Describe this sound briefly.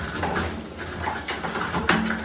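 A small white terrier tearing at a toilet paper roll: repeated rustling and ripping of paper as it pulls sheets off. The roll knocks in its holder, with a few short louder rips.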